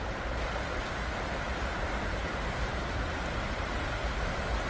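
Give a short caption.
Creek water rushing steadily over rocks, with a low rumble underneath.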